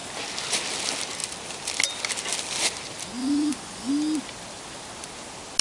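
A sharp click about two seconds in, then two low coos from a wood pigeon, then near the end the single sharp crack of a Weihrauch HW97 spring-piston .177 air rifle firing.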